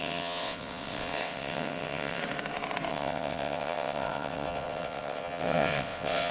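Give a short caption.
Youth motocross bike engines revving, the pitch rising and falling again and again as the riders accelerate and shift, with several engines overlapping.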